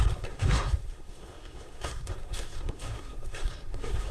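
Parmesan cheese grated on a stainless steel box grater: an uneven series of short scraping strokes, with a pause about a second in and a few low knocks at the start.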